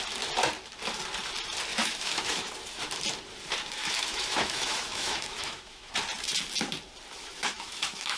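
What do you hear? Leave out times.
Plastic mailer bag and bubble wrap being pulled open and peeled off a parcel by hand: continuous crinkling and rustling with many sharp crackles.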